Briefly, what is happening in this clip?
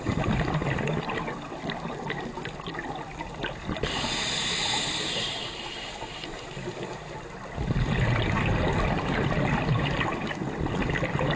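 Scuba diver breathing through a regulator underwater.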